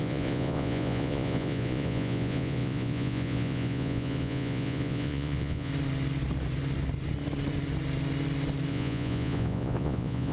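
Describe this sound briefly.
Quadcopter's electric motors and propellers whining steadily, heard from the camera mounted on the craft.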